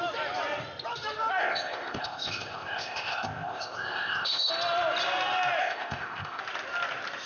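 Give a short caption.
Live basketball game sounds on a hardwood gym floor.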